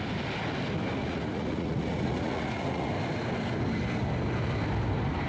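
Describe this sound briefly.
Boeing 747 Dreamlifter's four turbofan engines at takeoff thrust as the jet rolls down the runway and lifts off.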